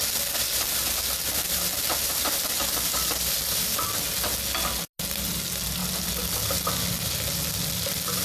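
Sliced onions sizzling in hot oil in a steel pressure cooker while a spatula stirs them, with light scraping clicks against the pot. The sound cuts out for a split second about four and a half seconds in.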